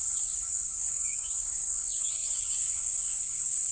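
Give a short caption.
A dense chorus of crickets making one steady, very high-pitched drone, with many short bird chirps and a few slow falling whistles over it.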